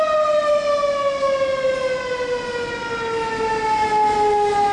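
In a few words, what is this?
siren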